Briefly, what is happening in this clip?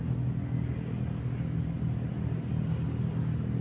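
An engine running steadily.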